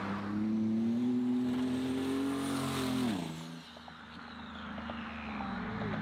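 Turbocharged V6 pickup truck accelerating at full throttle, its engine note rising for about three seconds, then dropping sharply about three seconds in as the throttle comes off and settling to a lower, steadier drone. A faint high whistle rises along with the engine and fades away after the lift.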